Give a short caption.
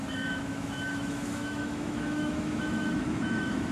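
Wheeled logging machine's diesel engine running past.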